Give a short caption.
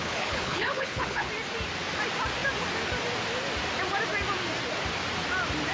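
Blown-out phone microphone audio: a loud, steady rushing hiss with a broken, blocky low rumble, with voices showing faintly through it.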